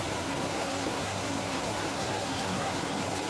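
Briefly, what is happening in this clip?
Aquarium pump running with a steady hum under the constant rush of circulating water.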